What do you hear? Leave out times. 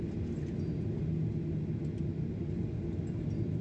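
Jet airliner taxiing, heard from inside the passenger cabin: a steady, low rumble of engines and airframe that holds even throughout.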